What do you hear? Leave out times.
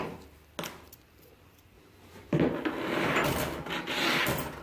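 Small rusty steel mower parts (nuts, washers, bolts, springs and pinion gears from a 1950s Ransomes Ace Mk.2 reel mower) being gathered off a wooden workbench and dropped into a wire mesh basket, clinking and rattling in three or four bursts of handling.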